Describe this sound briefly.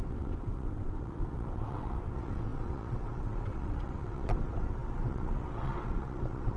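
Car road and engine noise heard from inside the cabin as the car speeds up from a crawl to about 30 mph: a steady low rumble that gradually grows louder.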